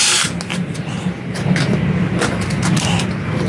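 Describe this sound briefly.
Cordless drill-driver working on a pine batten joint.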